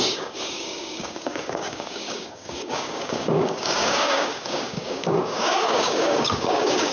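Cardboard shipping box being opened by hand: flaps scraping and cardboard rubbing and crackling as a hard plastic gun case is slid out of it. The handling noise is irregular and gets busier from about three seconds in.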